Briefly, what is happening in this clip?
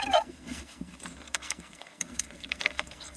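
Dry-erase markers squeaking and scratching on a whiteboard as a diagram and words are drawn.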